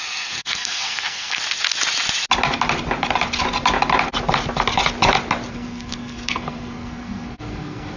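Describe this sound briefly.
A stir stick clicking and scraping against the sides of a plastic mixing cup as tinted resin is stirred: many quick irregular taps over a steady low hum.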